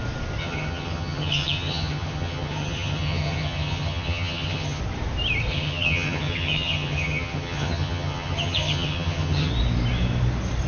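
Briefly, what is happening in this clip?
Rural outdoor ambience: many small birds chirping and calling over a steady low rumble.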